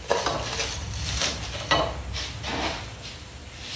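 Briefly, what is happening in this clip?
Glass shards being pressed by hand into a nest of wiry black shavings among metal tubes: a faint series of short rustling, crackling scrapes with light clinks.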